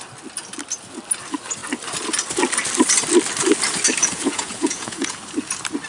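A horse trotting as it pulls a light four-wheeled driving carriage: a steady dull beat about three times half a second in time with the trot. Rattling and clinking from the carriage and harness are loudest about halfway through, as it passes close by.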